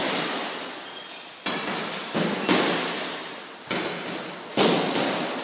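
Boxing gloves landing punches on a hanging heavy bag in combinations, about six sharp thuds at uneven gaps of half a second to a second and a half.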